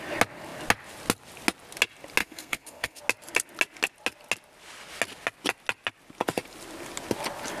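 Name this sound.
folding saw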